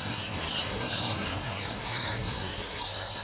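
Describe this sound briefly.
Insects chirring in a steady run of rapid high pulses, with scattered short chirps and calls of other wildlife over it.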